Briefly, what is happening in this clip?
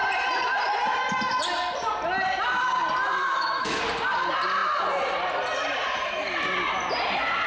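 Basketball game in a gym: the ball bouncing on the hardwood, with a few sharp knocks, under a steady run of voices from players, benches and spectators.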